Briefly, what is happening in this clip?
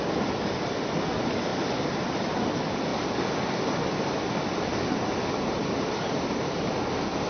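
River water released through the open gates of a barrage, churning in heavy turbulent rapids below it: a loud, steady rush of water.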